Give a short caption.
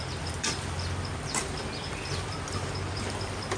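A metal spoon tossing a moist banana blossom salad in a stainless steel bowl.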